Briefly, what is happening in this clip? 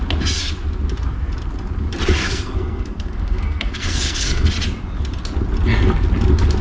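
Outdoor riding noise.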